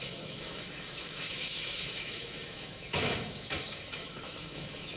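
Clothes being loaded into a top-loading washing machine: a sharp knock about three seconds in and a lighter one shortly after, over a steady high hiss.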